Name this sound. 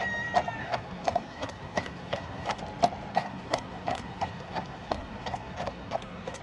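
rooster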